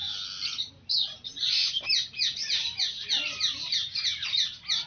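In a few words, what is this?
parakeet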